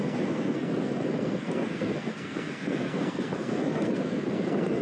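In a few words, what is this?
wind noise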